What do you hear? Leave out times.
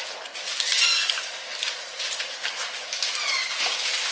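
Chewing and mouth sounds of sushi being eaten, with light clicks of wooden chopsticks against the plastic tray and the sauce bowl.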